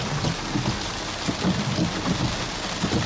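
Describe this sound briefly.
Torrential rain drumming on a car's roof and windshield, heard from inside the car as a dense, irregular patter of drops.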